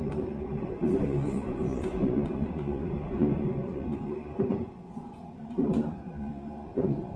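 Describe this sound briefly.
Taiwan Railways EMU700 electric multiple unit running at speed, heard from inside the car: a steady rumble of wheels and traction gear.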